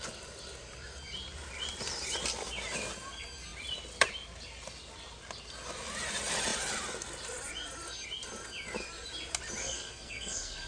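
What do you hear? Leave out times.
Birds chirping throughout, over a few short spells of a Traxxas E-Maxx RC truck's electric motors running and its tyres scrabbling over dirt, rocks and leaves.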